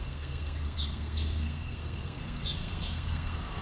Under the tree, Bird calls, Insect sounds
Puli Township, 桃米巷48號